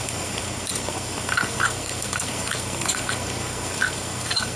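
Broken porcelain pieces clicking and grating lightly against each other as a shard is fitted dry to the figurine's body by hand: faint, irregular clicks, the loudest two near the end, over a low steady hum.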